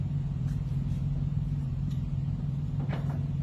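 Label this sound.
truck engine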